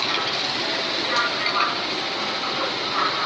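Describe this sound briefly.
The KA Harina passenger train's coaches rolling past over a level crossing: a steady rumble and hiss of wheels on rail. Waiting motorcycles idle close by, and people talk indistinctly.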